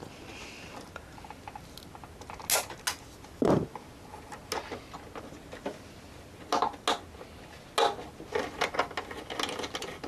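Sharp, scattered clicks and taps of small metal and plastic control-linkage fittings being handled: pull-pull cable ends and a plastic clevis fitted onto the rudder control horn. About six distinct clicks, in pairs, with fainter ticks near the end.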